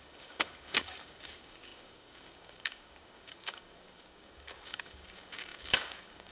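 Dry dead pine branches snapping as they are broken off a fallen pine: a handful of sharp, separate cracks, the loudest near the end, with light crunching of footsteps on the forest floor between them.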